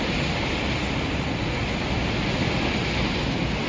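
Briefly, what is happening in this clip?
Heavy ocean surf breaking and churning against rocks at the foot of a sea cliff, a steady loud rush of water with wind on the microphone.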